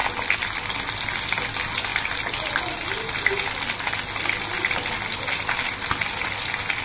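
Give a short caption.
Whole tandoori-marinated chicken, already cooked through, frying in hot oil in a kadai: a steady sizzle with constant small crackles and pops.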